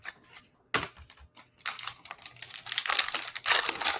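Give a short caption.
Foil trading card pack wrapper crinkling and tearing as it is ripped open by hand.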